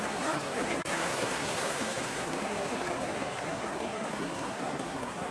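A fast-flowing, muddy stream spilling across a dirt track, a steady rush of water with a brief break about half a second in.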